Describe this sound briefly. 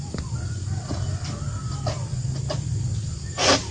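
Short rustles and scrapes.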